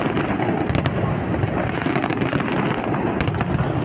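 Aerial fireworks shells bursting in a dense, continuous barrage: many sharp cracks over a steady rumble.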